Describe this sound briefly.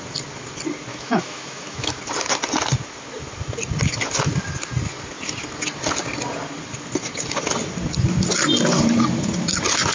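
Cats chewing and crunching dry puffed snack pieces, in irregular bursts of sharp crackles, with the rustle of a foil snack bag as a hand reaches into it.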